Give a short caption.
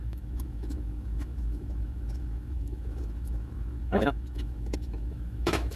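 Small Phillips screws being driven by hand with a screwdriver into a telescope focuser's metal housing: a few light metal clicks and handling taps, over a steady low hum.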